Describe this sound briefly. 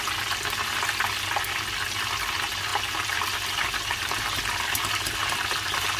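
Tempura-battered prawns and squid deep-frying in hot oil: a dense, steady sizzle full of small crackles and pops, slowly getting louder.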